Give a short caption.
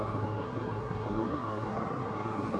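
Helicopter running on the ground with its rotors turning: a loud, steady engine-and-rotor drone that grows slightly louder.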